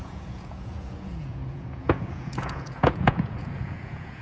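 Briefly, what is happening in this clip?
Aerial fireworks shells bursting in the distance.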